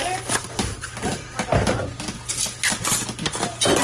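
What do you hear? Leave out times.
Kitchen utensils, jars and lids clinking and knocking on a stone counter as ingredients are handled. Voices are heard between the clinks.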